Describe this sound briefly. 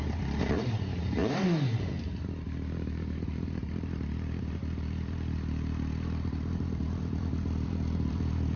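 Kawasaki GTR1400's inline-four engine starting through a BlackWidow slip-on silencer with its baffle fitted.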